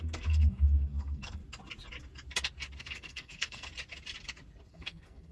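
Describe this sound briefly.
Scraping and clicking of objects being handled.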